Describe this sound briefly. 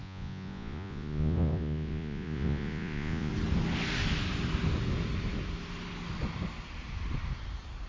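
Wind rumbling on the microphone over the noise of traffic on a wet road.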